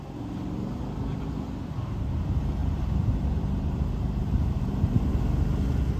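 Argo 8x8 amphibious ATV's engine running steadily as it drives through river water, its spinning wheels churning up spray. The sound grows louder as the vehicle comes closer.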